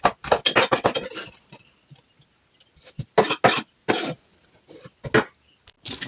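Chef's knife chopping dried chilies on a wooden cutting board: a quick run of light taps for about a second and a half, then a few scattered knocks and scrapes as the pieces are moved into a small bowl.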